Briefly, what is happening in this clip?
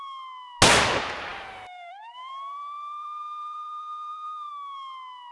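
Siren wailing in a repeating cycle.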